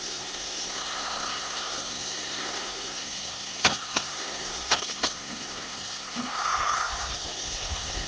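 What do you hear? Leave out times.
Garden hose spray nozzle jetting water onto an aluminium alloy wheel and tyre, rinsing off wheel cleaner.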